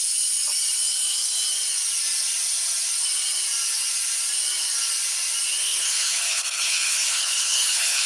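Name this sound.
rotary drill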